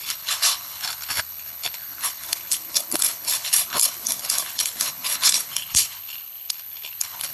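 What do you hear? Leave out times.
Aar catfish having its fins cut off on a boti, the Bengali floor-standing curved blade: an irregular run of sharp clicks, snips and scrapes.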